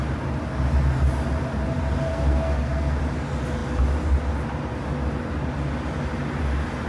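Sheffield Supertram tram running, with a steady low rumble, a faint held whine and a couple of brief knocks.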